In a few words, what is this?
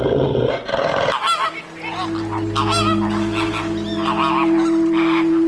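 flamingo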